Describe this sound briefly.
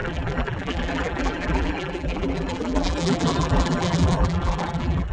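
Mountain biking ride noise from a Mondraker Crafty electric mountain bike on a rocky trail: a steady rush of wind over the camera microphone with tyre rumble and a run of small rattles and clicks from the bike.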